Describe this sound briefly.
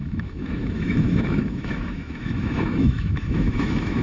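Wind rushing over the microphone during a fast downhill ski run through snow, with the hiss of sliding over the snow.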